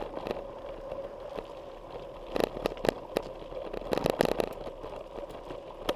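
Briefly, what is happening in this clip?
Something loose rattling inside a bike-mounted GoPro Hero3 housing while riding a dirt trail.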